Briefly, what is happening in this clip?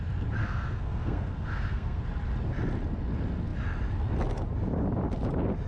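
Steady wind rushing over the microphone of a camera on a road bicycle ridden at speed.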